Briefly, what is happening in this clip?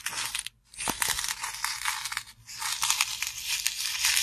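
Paper cup rubbed and scratched against the microphone, giving a crinkly, papery scratching.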